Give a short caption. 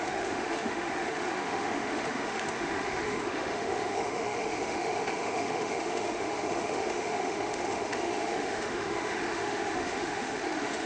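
Portable gas camping burners running with a steady hiss under a pot of stew and a frying pan of bacon rolls.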